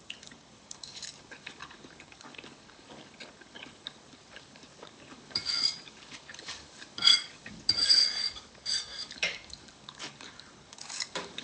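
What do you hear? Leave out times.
Close-up chewing of noodles and vegetables, a steady run of soft wet mouth clicks and crunches. A metal fork clinks and scrapes on a ceramic plate.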